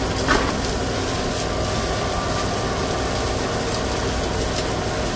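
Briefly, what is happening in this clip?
Breaded tilapia fillets frying in hot oil in a pan: a steady sizzling hiss with fine crackling.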